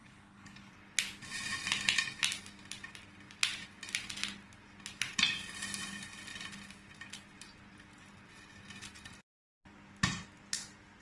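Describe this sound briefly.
Popcorn kernels popping in a frying pan under a glass lid.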